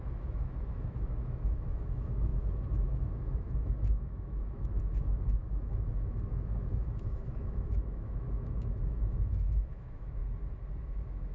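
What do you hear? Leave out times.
Road and engine noise inside a moving car's cabin.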